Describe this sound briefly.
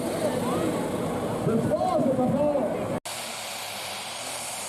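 Pro Farm class turbocharged diesel pulling tractor at full throttle hauling a weight sled.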